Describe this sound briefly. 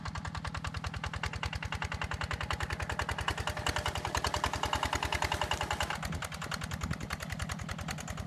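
Two-wheel walk-behind tractor engine running steadily under load while plowing, with a rapid, even firing beat.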